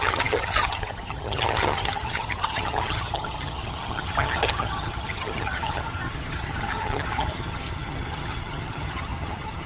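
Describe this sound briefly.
Water trickling and splashing, with a few scattered knocks.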